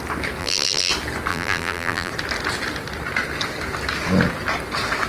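A litter of kelpie puppies eating mince and softened oats from a plastic tray: a steady run of wet chewing, lapping and smacking, with a louder short burst of slurping about half a second in.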